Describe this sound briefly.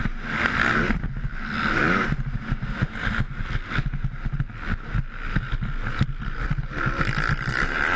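A motocross bike's engine, heard from the rider's helmet, revving up and dropping back again and again as he races the track.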